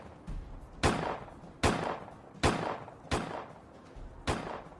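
A steady series of sharp, loud bangs, about one every 0.8 s, six in all, each dying away over about half a second.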